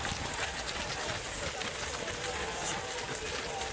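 Many runners' footsteps overlapping in a steady, dense stream as a large pack of race runners passes close by, with indistinct voices mixed in.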